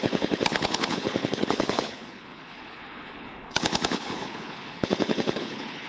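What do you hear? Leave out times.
Belt-fed machine gun firing six bursts of automatic fire, some short and some long, each rolling off in an echo across the open range.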